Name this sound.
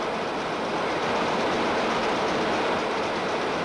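printing press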